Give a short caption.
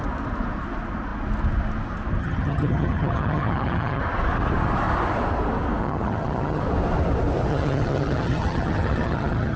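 Steady rumble of road traffic on a city street, swelling now and then as vehicles pass.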